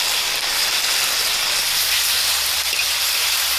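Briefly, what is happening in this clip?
Meat and vegetables sizzling as they are stir-fried in a wok.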